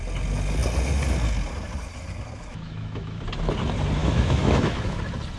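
Mahindra Thar 4x4's engine pulling hard under load as it crawls up a rocky step in one go, swelling again about two and a half seconds in, with knocks and crunches from the tyres on the rocks near the loudest part.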